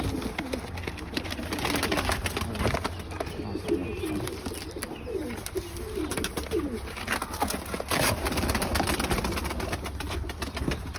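Domestic pigeons cooing, many low rolling coos overlapping throughout, with one sharp knock about eight and a half seconds in.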